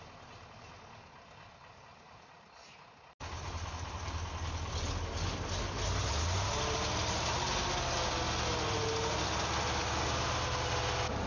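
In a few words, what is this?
truck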